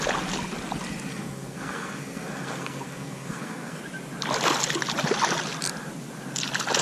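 Hooked smallmouth bass thrashing and splashing at the water's surface while being played on a line: a splash at the start, then two longer bursts of splashing about four and a half and six and a half seconds in.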